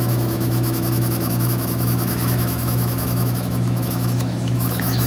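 Colored pencil rubbing lightly back and forth on paper in shading strokes, over a steady low hum.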